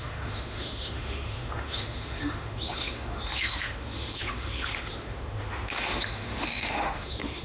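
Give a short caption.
Small birds chirping and twittering on and off, with a thin, high steady trill that stops and starts over a low background rumble.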